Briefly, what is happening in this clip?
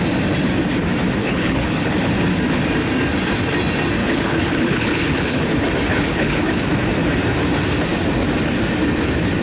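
Freight train cars rolling steadily past on the rails, a continuous rumble of steel wheels on track.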